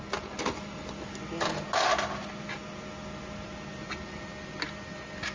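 3D-printed plastic parts clicking and knocking against each other and against the flexible steel build plate as they are taken off it, with a louder knock that rings briefly nearly two seconds in, then a few lighter ticks. A faint steady hum sits underneath.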